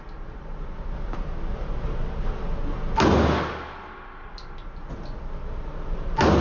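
Three gunshots at an indoor shooting range, each ringing off into a long echo: one about three seconds in, then two about a second apart near the end, the last one weaker.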